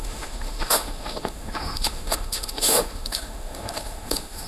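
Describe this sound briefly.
Close-up mouth sounds of a person slurping and chewing Nanchang mixed rice noodles.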